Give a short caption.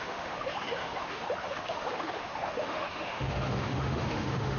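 Running water.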